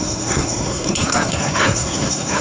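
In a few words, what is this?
dog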